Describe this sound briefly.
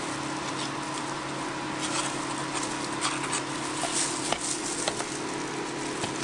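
Steady machine hum of kitchen equipment, with light clicks and scrapes from a metal palette knife spreading whipped cream on a waffle.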